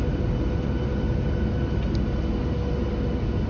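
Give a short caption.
Jet airliner cabin noise on landing: a steady engine hum with a high whine.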